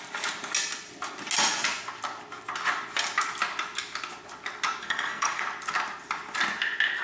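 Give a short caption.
Irish terriers working hard plastic treat-puzzle toys on a tile floor.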